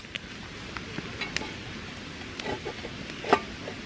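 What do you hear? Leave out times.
Small wood campfire in a stone ring crackling: sharp pops at irregular intervals over a low steady hiss.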